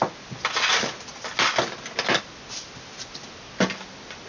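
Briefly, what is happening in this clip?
Hands handling a smartphone.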